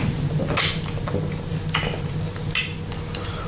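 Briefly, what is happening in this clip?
Wet mouth sounds of a person eating plantain fufu with slimy okra soup by hand: about nine sharp lip smacks and clicks, spread irregularly, as the food is swallowed and the fingers are sucked clean.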